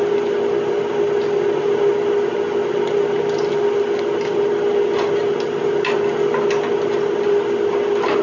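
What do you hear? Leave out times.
Arc welding on steel: a steady electrical hum with scattered sharp crackles and clicks, bunched in short runs.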